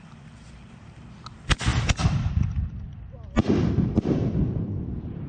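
Aerial fireworks bursting overhead: four sharp bangs in two pairs, the first pair about two seconds in and the second about a second and a half later, each pair trailing off in a low rumble.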